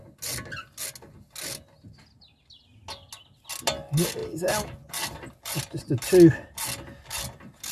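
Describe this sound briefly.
Ratchet wrench with a 7mm hex bit turning the brake caliper's hex bolts.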